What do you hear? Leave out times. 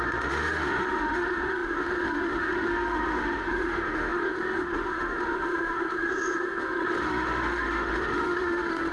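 Motorcycle engines idling steadily.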